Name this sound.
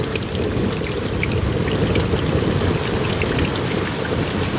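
liquid pouring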